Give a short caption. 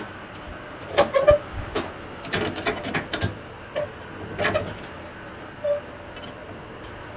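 Scattered light clicks and taps of steel parts being handled and fitted on a workbench, in otherwise quiet room tone.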